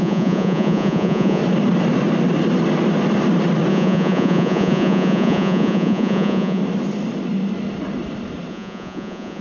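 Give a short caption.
Seoul Subway Line 3 train running through a tunnel, heard from inside the car.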